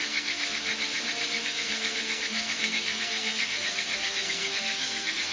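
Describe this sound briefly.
Compressed-air blow gun hissing steadily at the cutting tool of a CNC lathe turning a steel workpiece, with fainter wavering tones underneath.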